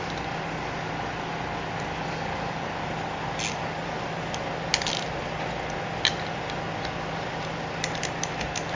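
Scattered sharp metallic clicks and clinks of small bolts and parts being handled on a workbench, with a quick run of light ticks near the end, over a steady low hum.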